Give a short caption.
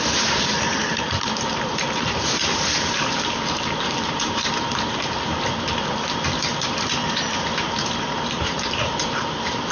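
Four kittens eating from bowls: soft, irregular smacking, lapping and chewing clicks, with a faint steady hum underneath.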